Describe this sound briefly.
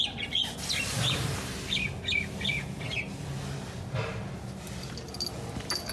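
Arabian Mau cat chattering at a bird: groups of short, high chirps in bursts.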